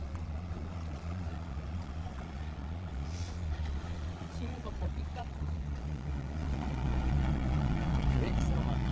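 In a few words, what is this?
boat engine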